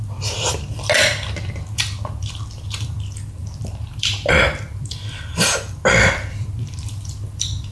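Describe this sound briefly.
Close-up chewing and mouth sounds of someone eating noodles and rice, with a fork clinking and scraping on a plate.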